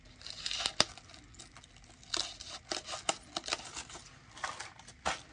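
Scissors snipping into white honeycomb paper wrap, with the paper crinkling as the package is handled: a few irregular sharp snips and rustles.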